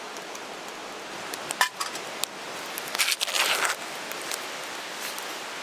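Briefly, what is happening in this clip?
Cooking over a small wood fire: a steady hiss of the fire and the boiling pot, with scattered crackles and clinks of a metal mess tin and utensils.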